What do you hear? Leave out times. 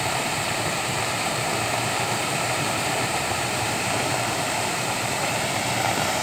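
Water fountain with a dandelion sphere jet and ring of arching jets, spraying and splashing steadily into its basin: an even, hissing rush of falling water.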